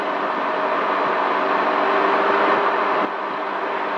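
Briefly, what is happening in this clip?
Honda Helix CN250 scooter's single-cylinder engine running steadily at cruising speed, heard from the rider's seat along with wind and road noise.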